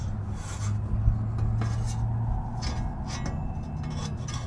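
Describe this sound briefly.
Powder-coated metal fire-pit panels scraping and rubbing against each other as their slots are slid together, with light knocks and taps of metal along the way.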